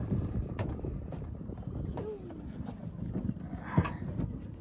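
Outboard motor on a small aluminium boat running under way, with wind buffeting the microphone. A sharp knock about four seconds in.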